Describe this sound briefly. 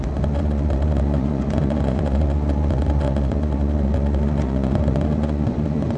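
A 2002 MCI D4000 coach's Detroit Diesel Series 60 engine heard from on board the bus.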